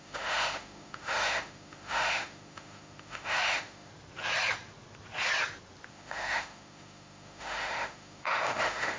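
Regular rasping, scraping strokes, about one a second, with a sharper, louder scrape and a quick flurry of shorter strokes about eight seconds in.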